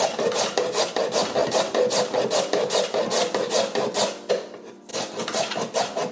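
Peeled raw potato being rubbed up and down on a box grater: a quick, rhythmic rasping of several strokes a second, with a short pause about four and a half seconds in.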